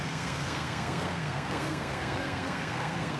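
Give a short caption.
A pack of dozens of motocross and enduro bikes revving hard together as they climb sand dunes. It is a loud, unbroken mass of overlapping engines, with individual bikes' revs rising and falling through it.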